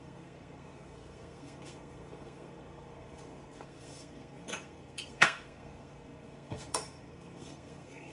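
A few light clicks of a fork against a plate during eating, the loudest about five seconds in, over a steady low room hum.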